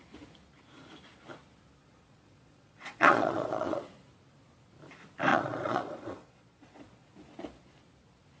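American Bully dogs growling in play during a tug-of-war over a rope toy: two louder growls about three and five seconds in, with shorter, fainter growls between them.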